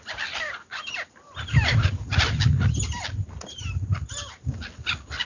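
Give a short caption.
A flock of gulls crying over and over, many short overlapping cries rising and falling in pitch as they crowd in to be fed.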